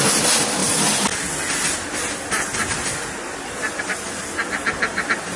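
High-pressure water jet from a spray wand hissing loudly against wooden boards and a concrete floor, dropping off after about a second and a half. Near the end, ducks quacking in a quick series of short calls.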